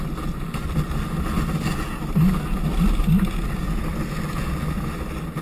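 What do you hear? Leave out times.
Luge cart's wheels rolling down a concrete track, a steady low rumble with wind on the microphone.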